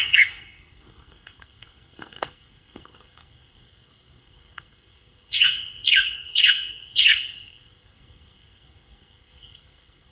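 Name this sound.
bird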